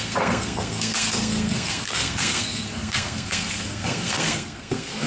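Bubble wrap and plastic packaging rustling and crinkling as a cardboard box is unwrapped by hand, with several sharp crackles.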